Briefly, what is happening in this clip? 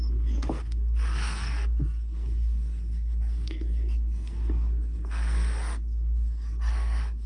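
Black acrylic yarn being pulled by hand through plush crochet fabric while embroidering.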